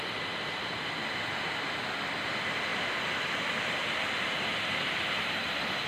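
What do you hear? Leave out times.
A mountain stream's waterfall and rapids rushing steadily at close range.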